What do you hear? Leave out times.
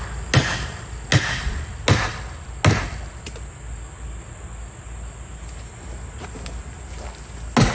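Hammer blows on a wooden garden-fence frame: a single strike.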